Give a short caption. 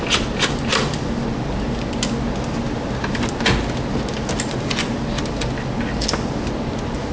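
Small precision screwdriver turning out a laptop motherboard screw.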